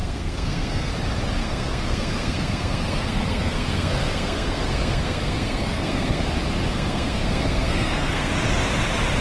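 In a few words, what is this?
waterfall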